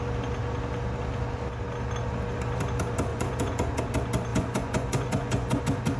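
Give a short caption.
Atlas metal lathe running with a large disc blank spinning in the chuck, giving a steady motor hum.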